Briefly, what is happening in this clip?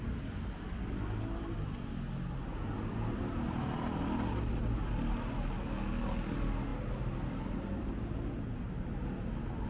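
City street ambience of steady road traffic.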